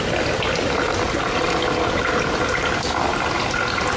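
Oil draining from a Kubota B5100 tractor's opened housing in thin streams into a plastic drain pan, a faint, steady trickling and splashing.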